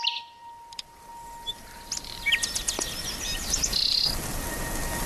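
Birds chirping and calling in short whistled and gliding notes, growing louder over the first few seconds.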